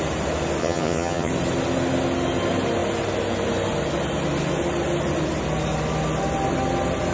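Diesel engine of a JCB backhoe loader running steadily.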